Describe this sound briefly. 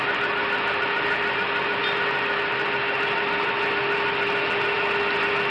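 Fire truck's engine running steadily close by: a loud, unbroken drone with a steady held tone over it.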